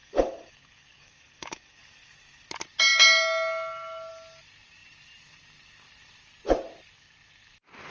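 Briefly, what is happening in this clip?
A few sharp hits and one ringing, bell-like ding over a faint hiss.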